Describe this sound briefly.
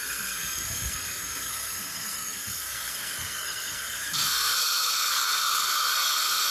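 Dental Air-Flow air-polishing handpiece jetting fine powder and water onto the teeth, with a suction tip drawing it off: a steady hiss.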